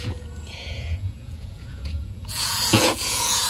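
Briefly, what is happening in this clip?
Rubbing and wiping of a surface during cleaning, scratchy and uneven, with a few light knocks.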